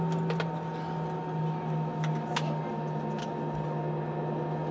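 Steady hum of an airliner cabin while the jet taxis, with a few sharp clicks and ticks, the sharpest about two and a half seconds in.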